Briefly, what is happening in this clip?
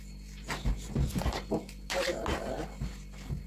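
Soft, scattered scrapes and clicks of a knife spreading whipped cream over a sponge cake layer.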